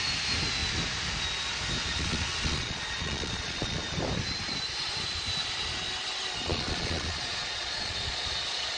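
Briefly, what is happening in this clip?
Corded electric chainsaw running continuously with a high motor whine as it cuts through a fallen tree's logs, the pitch dipping and recovering slightly as the chain meets the wood.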